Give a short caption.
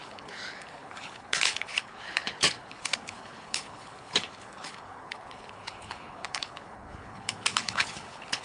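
Thin plastic nursery pot being cut with scissors and torn away from a root-bound plant, the flexible plastic crackling and snapping in irregular sharp bursts. Compost rustles as the rootball is worked loose.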